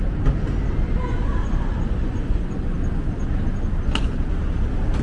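City street ambience: a steady low rumble of traffic with faint voices of passers-by and one sharp click about four seconds in.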